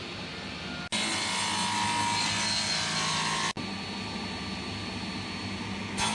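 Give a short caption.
Sliding table saw running steadily.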